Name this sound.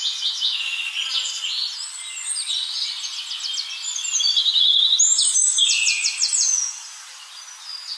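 songbird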